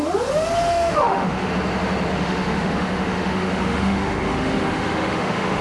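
Large off-highway dump truck's diesel engine: a whine rises in pitch for about a second and drops away, then the engine settles into a steady low drone.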